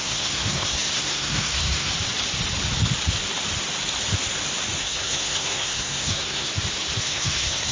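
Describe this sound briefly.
Water pouring down a partly frozen waterfall: a steady rushing hiss.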